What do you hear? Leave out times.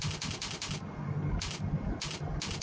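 Computer keyboard keys pressed about a dozen times in sharp clicks: a quick run of about seven keystrokes.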